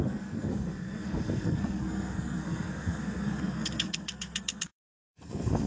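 Wind buffeting the microphone, a loud uneven low rumble. Near the end it is interrupted by a quick run of about eight sharp high ticks, then drops to silence for half a second before the rumble returns.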